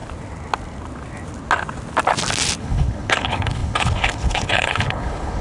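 Handling noises from setting a screw on an impact driver's bit and moving a 2x4 into place: scattered sharp clicks and two short crunchy rustles. The driver itself is not running.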